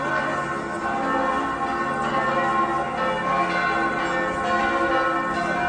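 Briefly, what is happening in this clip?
Church bells ringing in a continuous peal, many ringing tones sounding over one another without a pause.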